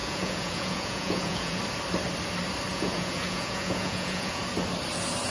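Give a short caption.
Sakurai sheet-fed offset press with an anilox coater running.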